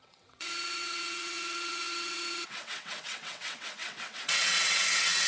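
Woodworking tool sounds in quick succession: a steady motor whine, then rhythmic rasping strokes at about five a second, then a circular saw cutting a sheet of OSB board for about a second and a half.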